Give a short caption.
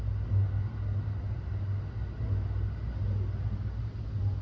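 Interior running noise of a JR West 321 series electric commuter train, heard inside an unpowered trailer car (SaHa 321-31): a steady low rumble of wheels on the rails with the car body's hum, at an even level throughout.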